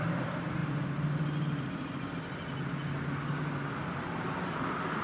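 Steady low mechanical hum, with faint high ticks repeating about twice a second.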